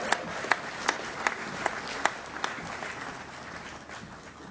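Audience applauding, with one person's loud claps close by, about two and a half a second for the first few seconds; the applause then fades away.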